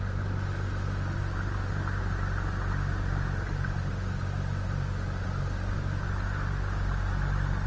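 Small outboard motor running steadily at a constant speed, heard from aboard the inflatable boat it drives: a low, even hum.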